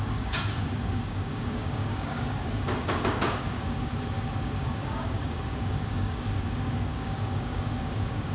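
A commercial kitchen's wok range and extraction hood running with a steady low rumble. There is a single metal clink about half a second in, and a quick run of about four metal clanks around two and a half seconds in as a ladle strikes a wok.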